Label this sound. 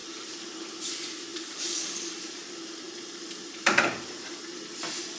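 frying batter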